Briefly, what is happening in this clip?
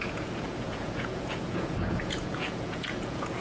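Metal spoon clinking and scraping against a ceramic bowl as kimchi fried rice is scooped and eaten, in scattered sharp clicks.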